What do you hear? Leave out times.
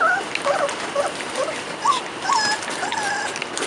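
English golden retriever puppies about 25 days old squeaking and yipping in many short calls as they play-fight.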